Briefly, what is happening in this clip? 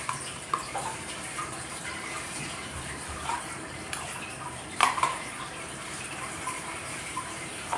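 Light clicks and taps of eating from a small plastic cup.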